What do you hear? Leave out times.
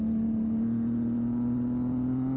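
Yamaha MT-09 inline-three engine through an Akrapovic exhaust under way.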